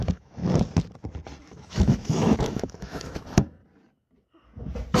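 Close handling noise: rustling and rubbing against the microphone with a few sharp knocks as the phone and a leather baseball glove are handled right up against it, with a brief quiet gap about four seconds in.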